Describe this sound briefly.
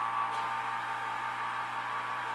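Home brewing rig running during mash recirculation: a steady pump hum with two steady whistling tones over it and a light even hiss from the burner side.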